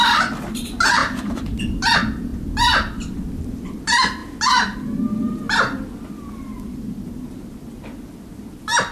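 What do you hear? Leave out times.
Japanese macaques calling from a packed huddle.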